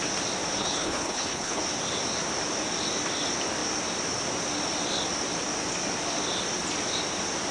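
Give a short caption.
Steady high-pitched drone of tropical insects.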